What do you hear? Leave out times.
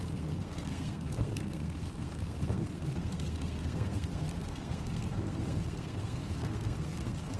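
Heavy rain heard from inside a moving car on a wet highway: a steady low rumble of the car on the road with an even hiss of rain and tyre spray.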